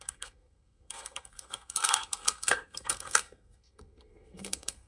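A scissor blade scraping and prying at the lid of a small thin metal tin until it comes open: a rapid run of metallic clicks and scrapes from about one to three and a half seconds in, then a few more clicks near the end as the lid comes away.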